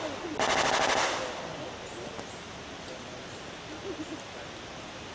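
Automatic gunfire: two bursts of rapid shots, roughly ten rounds each, the second starting about half a second in, each followed by a short ringing echo.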